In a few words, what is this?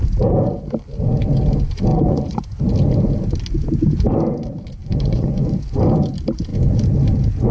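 air bubbles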